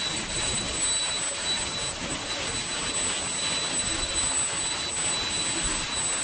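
Swiwin 300 model jet turbine running at a steady speed: a loud rushing noise with a high-pitched whine held at one pitch.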